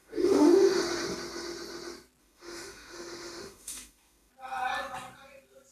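A ladle stirring a thick soup in an aluminium pot, scraping the metal and sloshing the liquid. The stirring is loudest for about the first two seconds, then comes twice more, more briefly.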